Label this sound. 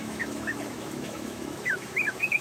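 bulbul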